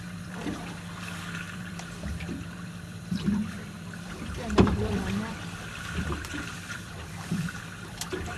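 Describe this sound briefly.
Water lapping around a small boat, over a steady low hum, with a few knocks.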